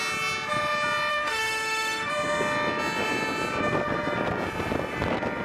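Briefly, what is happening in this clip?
Two-tone sirens of several fire engines and emergency vans sounding together as a convoy drives by, many overlapping tones stepping between high and low pitches.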